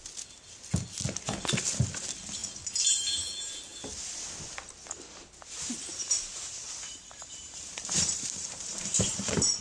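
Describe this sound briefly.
Rustling and crackling of Christmas tree branches and light strings, with scattered knocks and clicks, as a kitten scrambles and bats at the lights.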